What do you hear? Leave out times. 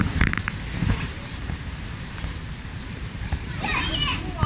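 Background chatter of people and children, with a few louder short cries standing out over it.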